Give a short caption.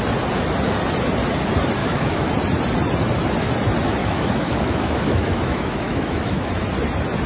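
Flash flood of muddy water rushing down a rocky wadi: a loud, steady rushing noise.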